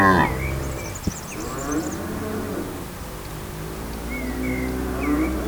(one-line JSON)
{"title": "Les Bondons, France - Hungry cows", "date": "2016-04-29 07:30:00", "description": "Near a farm, the cows are hungry. They call the farmer loudly !", "latitude": "44.37", "longitude": "3.60", "altitude": "808", "timezone": "Europe/Paris"}